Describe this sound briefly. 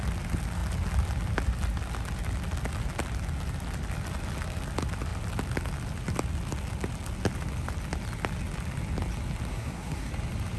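Heavy rain falling, with many separate drops ticking over a steady low rumble.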